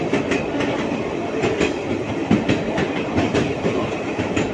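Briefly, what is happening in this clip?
Train running on the track, heard from a moving coach: a steady rumble with the clickety-clack of wheels passing over rail joints.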